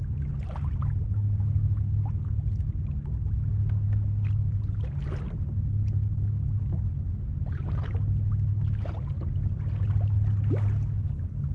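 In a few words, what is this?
kayak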